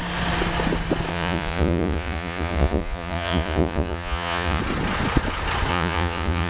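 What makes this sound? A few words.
truck engine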